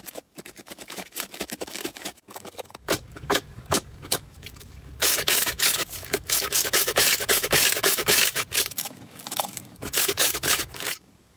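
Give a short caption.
Hands squeezing, kneading and stretching slime: dense, rapid wet clicking and crackling as air pockets pop, with some rubbing and squishing. The sound changes abruptly several times as one slime clip cuts to the next.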